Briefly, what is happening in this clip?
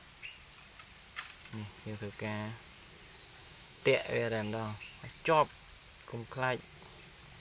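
Insects outdoors keep up a steady, high-pitched buzzing drone. A few short bursts of speech come over it.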